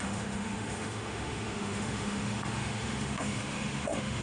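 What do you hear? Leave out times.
A steady low engine hum.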